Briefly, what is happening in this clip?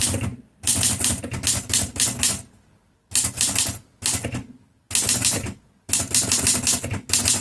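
A 1943 Erika 5Tab portable typewriter being typed on, in quick runs of sharp key strikes broken by short pauses.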